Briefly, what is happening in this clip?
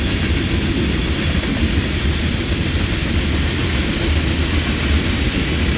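Freight cars of a Norfolk Southern train rolling past on the rails: a steady rumble of wheels on track.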